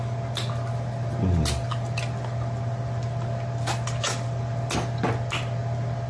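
Eating sounds as turkey wing meat is sucked and gnawed off the bone: sharp wet lip smacks and mouth clicks, about nine scattered through, with a short hummed "mm" about one and a half seconds in. A steady low hum runs underneath.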